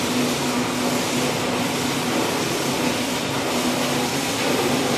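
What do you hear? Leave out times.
Robotic MIG welding arc from a Motoman EA1900N arc-welding robot running continuously: a dense, steady noise over a low machine hum.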